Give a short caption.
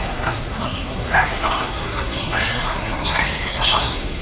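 Several songbirds singing in a leafy forest: a steady chorus of short chirps, whistles and trills from different birds.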